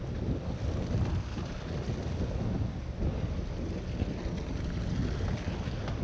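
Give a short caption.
Wind buffeting the microphone on an open sea, with water washing against a boat's hull.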